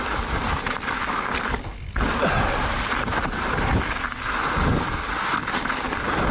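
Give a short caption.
Mountain bike riding fast down a dirt trail: steady wind noise on the microphone over the sound of tyres on dirt, with irregular low thumps as the bike goes over bumps.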